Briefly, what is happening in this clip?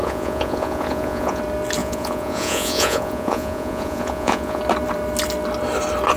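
Close-miked eating: biting into and chewing chicken on the bone and naan.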